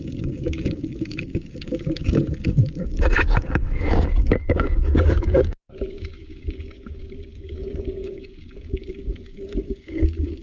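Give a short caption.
Muffled underwater sound of a swimmer moving through the sea: a steady low rumble and gurgle of water against the camera, with scattered knocks and clicks and a low steady hum.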